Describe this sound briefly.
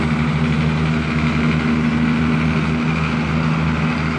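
Heavy truck's diesel engine running steadily at an even pitch.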